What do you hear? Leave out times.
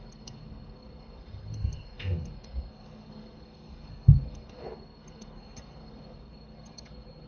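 Scattered clicks of a computer mouse and keyboard, many in quick pairs, with a few dull low thumps.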